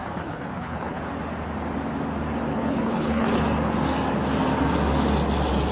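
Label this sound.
steam locomotive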